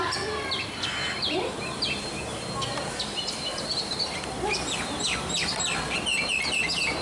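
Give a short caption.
Common mynas calling: a varied chatter of whistles, chirps, downward glides and rapid clicking notes, coming in repeated bouts with short pauses.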